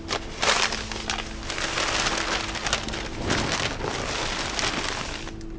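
A folded paper airplane being crumpled in a hand: a run of crinkling and crackling paper lasting about five seconds. It starts with a sharper crunch just under a second in and stops shortly before the end.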